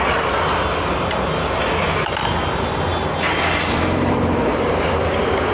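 Steady vehicle noise with a low hum, with two sharp clicks about two seconds in and a brief swell of noise near the middle.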